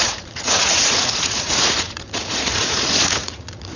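Tissue paper rustling and crinkling as it is handled and unfolded, in three or four bursts with short pauses between them.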